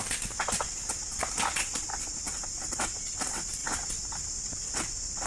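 Steady high-pitched insect chorus, with irregular sharp clicks and crackles over it, the loudest about one and a half seconds in.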